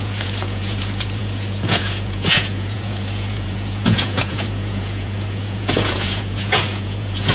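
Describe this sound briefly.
Bubble wrap and cardboard packing being handled.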